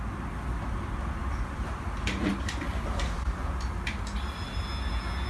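Conair automatic curl styler being clamped onto a thin strand of hair: a few sharp plastic clicks of handling, then a faint, steady high-pitched sound from the styler starting near the end.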